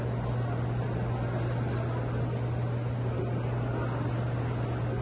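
Steady low mechanical hum with an even rushing noise over it, from running machinery.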